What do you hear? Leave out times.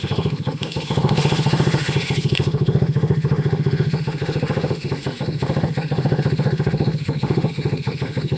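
Small boat engine running steadily as the boat moves along, with a few brief clatters.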